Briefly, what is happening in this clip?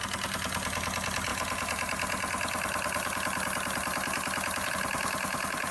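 Georges Carette Model 175 twin oscillating-cylinder toy steam engine running.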